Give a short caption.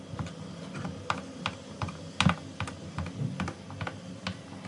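Kitchen knife cutting soft melting cheese into cubes on a wooden cutting board.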